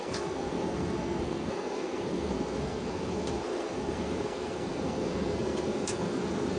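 Steady rumble of engine and airflow noise inside a Boeing 777-200ER cockpit, with a few short, sharp ticks.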